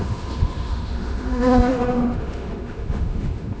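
Honeybees buzzing around an open hive, a steady hum. One bee flies close by in the middle, louder for about half a second with a wavering pitch.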